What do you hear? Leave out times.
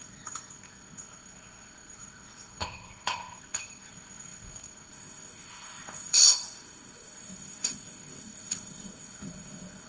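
Metal spoon clinking and scraping against ceramic eating bowls: scattered sharp clinks with a brief ring.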